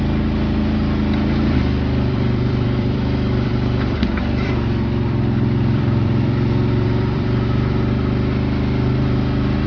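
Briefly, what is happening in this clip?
Quad (ATV) engine running steadily while the quad is ridden over a rough dirt trail.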